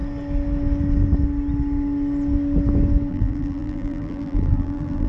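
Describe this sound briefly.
Wind buffeting the microphone with an uneven low rumble, over a steady droning hum that holds one pitch throughout. A few faint, brief high chirps come through.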